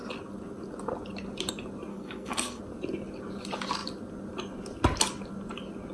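Sipping iced tea through a straw, then quiet chewing and small mouth clicks, with one sharp knock about four and a half seconds in as the plastic cup is set down. A faint steady hum runs underneath.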